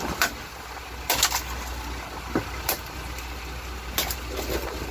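About half a dozen sharp, irregular knocks and thuds from a freshly landed yellowfin tuna in a small boat's fish hold, as it is struck with a wooden club and beats against the hold, over a steady low hum.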